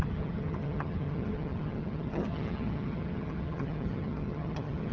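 Light, scattered metallic clicks and ticks of a screwdriver working the screws that fix the IGBT power devices to an inverter's heatsink, over a steady background hum and hiss.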